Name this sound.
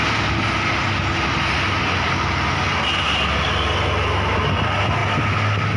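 bus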